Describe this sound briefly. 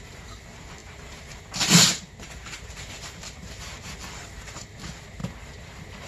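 Wet sponge wiping soapy water over a vinyl snowmobile seat cover: faint rubbing and squishing over a low steady background.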